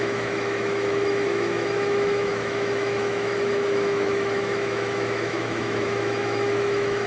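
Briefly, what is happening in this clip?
Workhorse commercial upright vacuum cleaner running steadily as it is pushed over carpet, its motor giving a constant hum and whine while it pulls up dry soil.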